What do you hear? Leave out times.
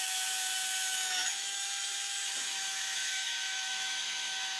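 Handheld edge chamfering tool (MAN R 70) running with a steady high whine and hiss as it cuts a chamfer along the edge of a steel plate.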